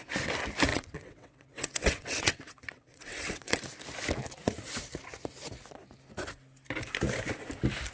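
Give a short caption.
Scissors cutting into a cardboard shipping box, with crinkling, tearing and rustling of the cardboard and tape as the box is handled and pulled open. An irregular run of snips, scrapes and crackles with a couple of short pauses.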